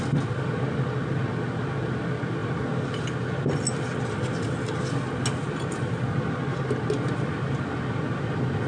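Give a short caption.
Small metal carburetor parts on a Kymco scooter carburetor clicking and clinking now and then as they are handled and fitted together.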